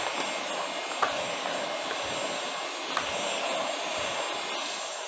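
Dyson V12 Detect Slim cordless stick vacuum running steadily with a thin high whine while it vacuums a laptop's removed plastic bottom cover. A couple of brief clicks, about two seconds apart, come through the motor noise.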